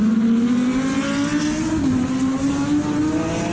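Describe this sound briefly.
GT3 race car engines driving past one after another, several at once. Each engine note climbs in pitch and drops sharply on the upshift, over and over.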